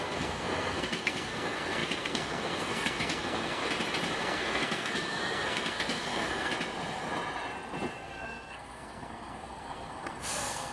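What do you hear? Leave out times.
GO Transit bi-level commuter train passing over a level crossing.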